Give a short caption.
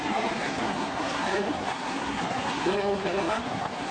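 Hot tub jets churning the water, a loud, steady rushing and bubbling.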